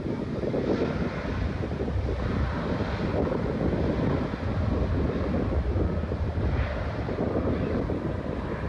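Wind buffeting the microphone with a steady, gusty roar, over the distant rumble of a Boeing 777-300ER's GE90 jet engines at power on its takeoff roll.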